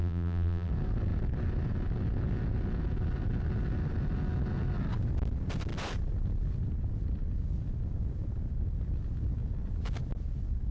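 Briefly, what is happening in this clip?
Wind rushing over the FPV plane's onboard microphone, with the whine of its electric motor.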